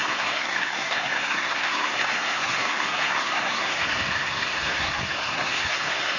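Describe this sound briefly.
Foam-laden sewage outflow rushing and churning in a steady stream of water.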